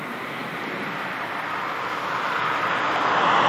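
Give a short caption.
Fighter jet passing overhead, identified by its twin tails as an F/A-18 Hornet.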